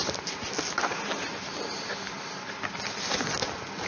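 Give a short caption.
Clicks, knocks and rustles of handling as a powered air-fed respirator helmet (air shield) is put on beside a stopped wood lathe.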